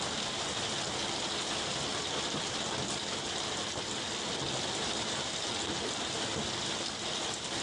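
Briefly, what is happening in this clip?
Steady rain falling on garden foliage, pots and wet paving: an even, dense hiss of drops.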